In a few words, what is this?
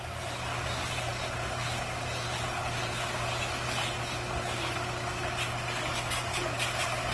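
motor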